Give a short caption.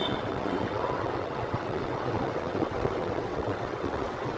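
Riding noise from a moving motorbike: steady wind rush over the microphone, with road and engine noise beneath.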